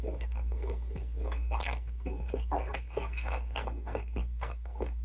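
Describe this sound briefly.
A person chewing and biting mouthfuls of pizza close to the microphone, with a dense run of small, irregular wet clicks and crackles. A steady low hum runs underneath.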